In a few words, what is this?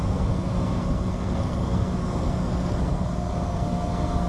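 motorboat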